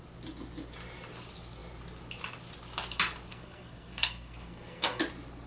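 Light handling taps, then three sharp clicks about a second apart from a long-reach utility lighter being triggered to light a candle, over a low steady room hum.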